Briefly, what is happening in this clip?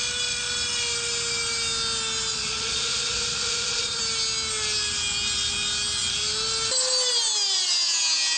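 Dremel rotary tool with an abrasive cutoff wheel grinding off the protruding coils of a steel helicoil thread insert in a cast-iron housing.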